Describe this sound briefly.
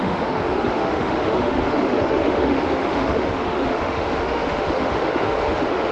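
Metre-gauge GoldenPass Line (MOB) train running along the track: a steady rumble of wheels on rails.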